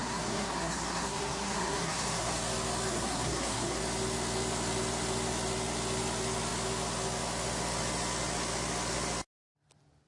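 Electric air compressor running steadily and loud, a constant motor-and-pump hum, working to keep up with the air demand of a sandblaster. It stops abruptly near the end.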